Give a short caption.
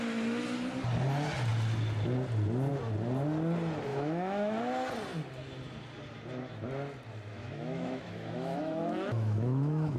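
Historic rally cars passing one after another at full throttle, their engine notes climbing hard and dropping back again and again as the drivers rev, shift gear and lift, over a steady hiss.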